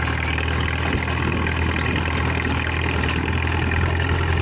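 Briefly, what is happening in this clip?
1941 Caterpillar D2 crawler tractor's four-cylinder diesel engine running steadily while the crawler pulls a two-bottom moldboard plow through the ground.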